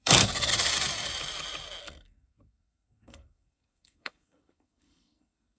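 Plug-in (corded) Hyper Tough electric impact wrench hammering for about two seconds, breaking loose and running out the steering wheel retaining bolt. It starts abruptly and loud, then fades. Two small knocks follow.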